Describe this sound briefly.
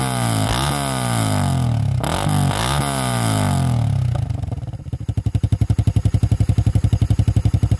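Suzuki Raider R150 Fi's single-cylinder four-stroke engine running through a VMAX exhaust pipe, revved up and down again and again between stretches of steadier running.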